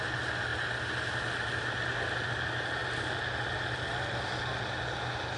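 Paramotor engine and propeller droning steadily overhead in flight.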